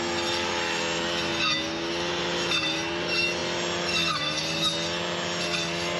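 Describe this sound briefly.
Gas brush cutter fitted with a saw blade, its engine running at high revs and sagging briefly in pitch several times as the blade takes load in thick weeds.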